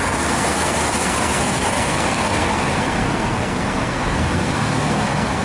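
Town street traffic: a car passing close by at the start, its sound slowly fading, over the steady hum of road traffic.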